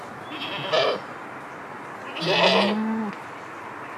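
Alpine goat bleating once, a call lasting under a second about two and a half seconds in, with a shorter sound about a second in.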